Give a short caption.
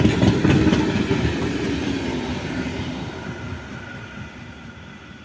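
The last open-top gondola wagons of a long freight train roll past on the rails with a wheel rumble and some clatter.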